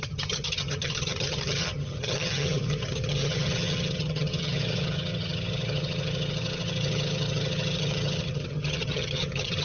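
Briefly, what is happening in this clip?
Powerboat engines running: a steady low engine drone.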